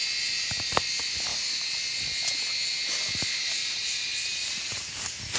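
Steady high-pitched drone of insects in the field, thinning out near the end, with scattered light clicks and knocks close by.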